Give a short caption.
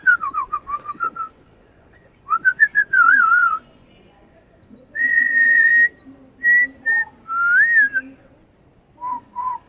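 A person whistling: short whistled phrases with sliding pitch and quick runs of rapidly repeated notes, broken by short pauses.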